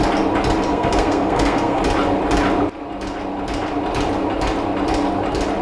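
A metal shaper cutting a steel bar in a vise. Its motor hums steadily under a repeated clatter from the ram's strokes and the tool working through the metal. The level drops a little before halfway through.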